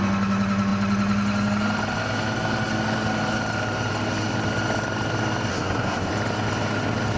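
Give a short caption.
Homemade single-seat helicopter running on the ground with its rotor turning.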